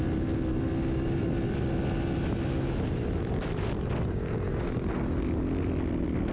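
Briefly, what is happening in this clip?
110cc four-stroke pit bike engine heard close up from on board, revving up and down with throttle changes and gear shifts while riding a dirt track.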